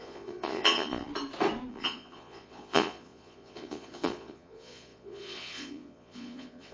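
Dishes and metal utensils being handled in a kitchen: several separate sharp clatters and clinks, the loudest about half a second in, with a few short low hums between them.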